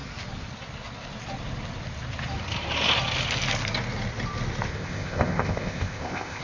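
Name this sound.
diesel engine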